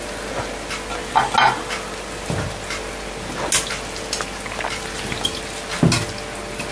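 A few faint, scattered clinks and knocks of a metal utensil against a stainless steel pot as boiled mutton is lifted out of the broth, with light dripping; the loudest pair of clinks comes about a second in.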